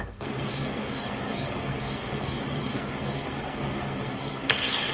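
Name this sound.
file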